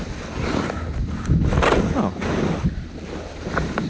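Wind buffeting the body-mounted camera's microphone during a ski descent, a steady low rumble, with the hiss of skis running through fresh snow.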